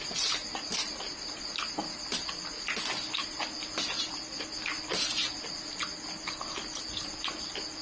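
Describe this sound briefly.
Fork and spoon clinking and scraping on a stainless steel tray while rice noodles are eaten, with occasional slurps. A steady high chirring of crickets runs underneath.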